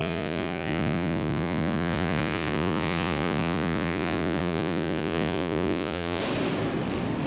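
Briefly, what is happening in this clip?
Several speedway motorcycles running on an ice track, their engines revving unevenly throughout, mixed with voices from the crowd in the hall.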